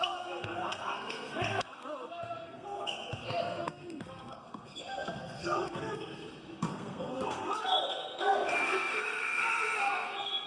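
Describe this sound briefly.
Basketball game sounds in a gym with echo: voices calling out across the hall and a basketball bouncing on the hardwood court.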